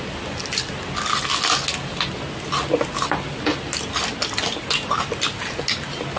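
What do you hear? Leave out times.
Close-up eating sounds: crisp crunches and chewing as crispy fried chicken is bitten and chewed.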